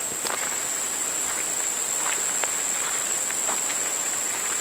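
Insects singing one steady, unbroken high-pitched note, with faint scattered footsteps on a gravel path.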